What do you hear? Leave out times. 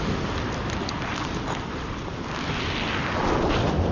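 Wind buffeting the microphone over sea swell washing against a rock ledge.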